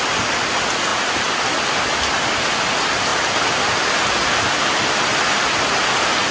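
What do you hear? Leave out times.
Steady rain falling on tree leaves and wet ground, an even hiss of drops.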